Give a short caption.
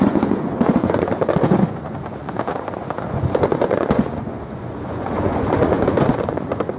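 Large fireworks display: aerial shells bursting in a continuous, rapid series of loud bangs, one after another, over a steady rumbling wash.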